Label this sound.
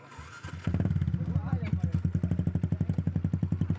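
motorcycle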